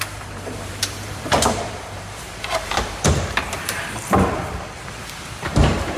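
Knocks and thuds of built-in Miele fridge and freezer doors being handled and shut, a scatter of light clicks followed by three heavier thuds about three, four and five and a half seconds in.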